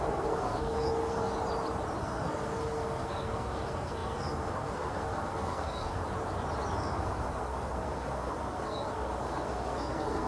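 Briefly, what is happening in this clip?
Small birds chirping and twittering in short, scattered high calls over a steady outdoor background hum.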